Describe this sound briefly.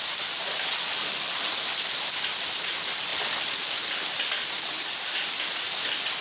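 Heavy hail falling with rain: a steady, dense hiss of countless small ticks as hailstones pelt pool water, stone paving and foliage.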